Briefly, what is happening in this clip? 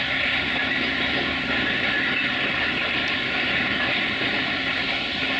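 LDH1360 diesel-hydraulic locomotive hauling a passenger coach slowly through the station points: a steady rumble of engine and wheels, with scattered clicks and clatter from the wheels on the track.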